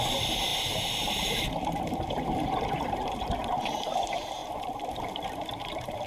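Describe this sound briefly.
Scuba diver breathing through a regulator underwater: short hissing inhales and long rushes of exhaled bubbles, in a few slow breath cycles.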